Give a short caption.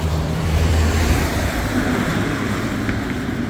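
A motor vehicle driving past on the street.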